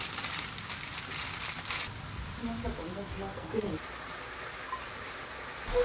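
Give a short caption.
Thin slices of hanwoo striploin beef sizzling in a hot frying pan.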